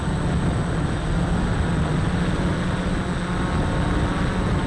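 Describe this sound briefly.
Flying3D X8 quadcopter's brushless motors and propellers in flight, picked up by the camera it carries: a loud, steady buzz whose pitch wavers a little now and then as the throttle changes, with a thin high whine above it.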